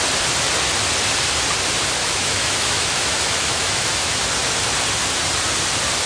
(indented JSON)
{
  "title": "Tempelhofer Feld, Berlin, Deutschland - early autumn, light wind",
  "date": "2018-10-03 16:50:00",
  "description": "place revisited, warm early autumn afternoon, light breeze in the poplars\n(Sony PCM D50, DPA4060)",
  "latitude": "52.48",
  "longitude": "13.40",
  "altitude": "42",
  "timezone": "Europe/Berlin"
}